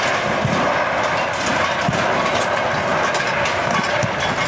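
Diesel engine of a long-reach demolition excavator running steadily under load, with a few dull knocks from the work on the concrete silos.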